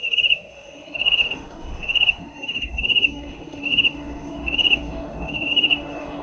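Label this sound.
cricket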